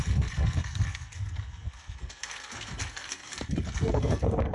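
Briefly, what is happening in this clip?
Hornady Lock-N-Load progressive reloading press being cycled by hand: repeated handle strokes with metallic clicks and clunks as the shellplate indexes, the dies work the brass cases and the cases clink, over a steady hiss.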